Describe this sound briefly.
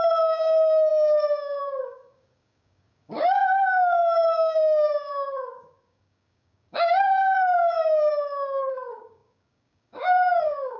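Miniature poodle howling, left home alone.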